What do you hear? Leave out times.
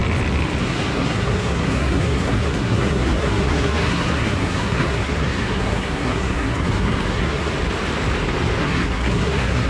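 Steady, loud road noise from a vehicle driving along a paved road: engine, tyre and wind rush together.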